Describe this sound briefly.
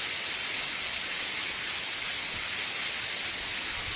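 Angle grinder fitted with a grinding-stone disc, not a cutting disc, grinding down the head of a motorcycle roller chain's link pin: a loud, steady hiss.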